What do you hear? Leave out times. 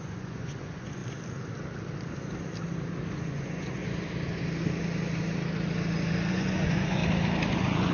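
Motor vehicles driving past.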